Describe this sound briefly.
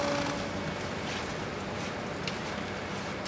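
Caterpillar 385 long-front demolition excavator at work, its Cat 3456 diesel engine and hydraulics running steadily under load while the demolition tool breaks up concrete floor slabs, with scattered sharp cracks and clatter of falling debris.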